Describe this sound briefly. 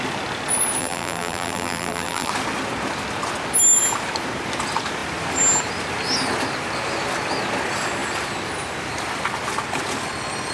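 Boat engine running steadily, a low rumble under an even wash of noise, with a few small knocks here and there.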